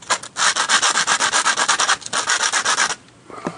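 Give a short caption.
White PVC pipe coupling rubbed hard back and forth on rough concrete: fast, gritty scraping strokes as the concrete grinds its raised lettering flat.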